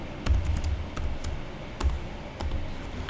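Typing on a computer keyboard: irregular keystrokes entering code, over a low hum.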